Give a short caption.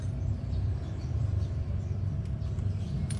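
Steady low background rumble, with small birds chirping faintly over it and a couple of sharp light clicks.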